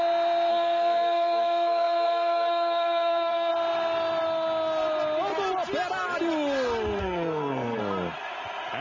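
A TV football commentator's drawn-out Brazilian goal shout, "Gol!", held on one high note for about six seconds. The voice then slides downward in several falling swoops, and ordinary calling resumes near the end.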